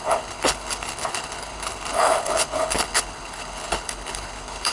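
A metal spoon spreading soft icing over a cake in a paper-lined tin: faint scraping and squishing, with a few light taps and scuffs. A sharp click near the end is the loudest sound.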